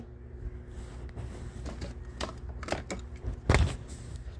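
Handling noise: scattered small clicks and rustles of products and the phone being handled, with a louder pair of knocks a little before the end.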